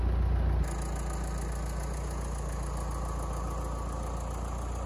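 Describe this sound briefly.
Tractor engine running steadily as the tractor drives.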